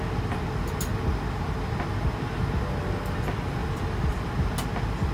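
Steady cabin noise of an Airbus A220-300 airliner in cruise: a constant low rumble of airflow and engines, with a few faint ticks.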